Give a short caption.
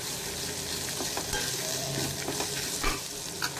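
Dried red chillies, curry leaves and dal frying in oil in a pan, sizzling steadily.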